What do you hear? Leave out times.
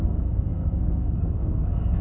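GMC Savana cargo van's engine idling, a steady low rumble heard from inside the cab.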